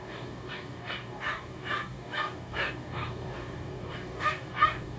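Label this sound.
animal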